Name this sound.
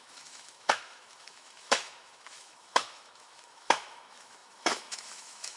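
knocking on tree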